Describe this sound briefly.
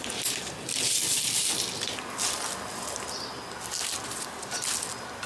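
Wooden chopsticks tossing crisp roasted dried anchovies through sticky gochujang sauce in a glass bowl.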